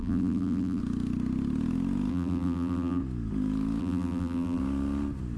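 Motorcycle engine pulling away from a stop and accelerating. Its pitch climbs, drops sharply at an upshift a little past halfway, climbs again, and drops at a second upshift near the end before running steady.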